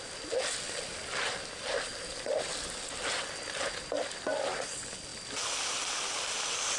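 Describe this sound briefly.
Snails in curry paste sizzling in a pan while a spatula stirs and scrapes them.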